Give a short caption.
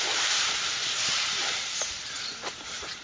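Semolina and gram-flour batter sizzling as it hits hot oil and fried spices in a pan.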